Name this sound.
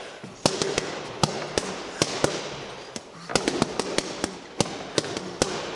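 punch bag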